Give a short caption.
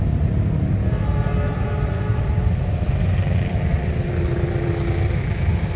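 Steady low rumble of vehicles beside a railway line as a train comes closer on the tracks.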